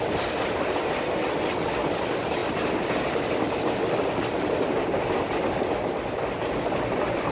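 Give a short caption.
Passenger train running along the track, heard from a window of the moving carriage: a steady rumble and rush of wheel and rail noise with some clatter.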